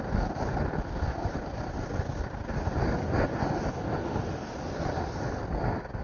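Board duster rubbing chalk off a chalkboard, a steady scrubbing noise.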